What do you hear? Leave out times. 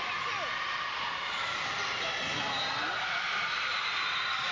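Indoor volleyball play echoing in a large gym: repeated thuds of the ball being struck and hitting the floor, over a steady din of players' and spectators' voices.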